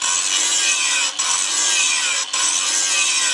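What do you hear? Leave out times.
Angle grinder with an abrasive flap disc grinding a steel blade.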